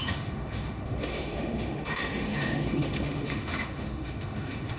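Dogs eating dog biscuits from stainless steel bowls: the metal bowls clink and knock as they are nosed against the ground, with one sharp, louder clank about two seconds in.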